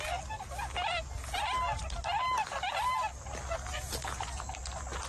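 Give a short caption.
A flock of Bewick's swans calling: many overlapping short honking calls.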